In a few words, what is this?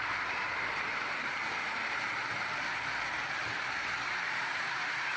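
truck engine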